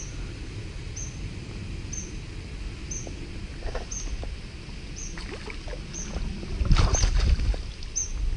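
A hooked chub splashing in the shallows as it is drawn into a landing net, loudest about seven seconds in, over a steady low rumble. A short high chirp repeats about once a second throughout.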